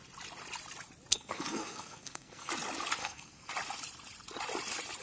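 Feet wading through shallow water: irregular splashing and sloshing as each leg pushes through. A single sharp click cuts in about a second in.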